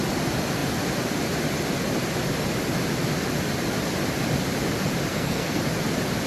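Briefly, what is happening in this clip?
A river cascading down a run of rock ledges: a steady, unbroken rush of whitewater.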